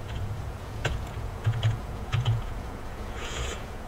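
Computer keyboard keys pressed a few times: sparse, faint typing clicks with short gaps between them.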